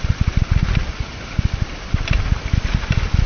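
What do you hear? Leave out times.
Singlespeed 29er mountain bike riding over rough trail, heard through the action camera's mount: a constant run of irregular low thumps and knocks from the jolting, with a few short crackles from the tyres on the ground.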